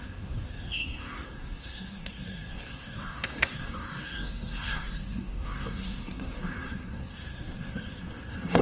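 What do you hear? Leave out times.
Wild birds calling and singing, many short high notes overlapping.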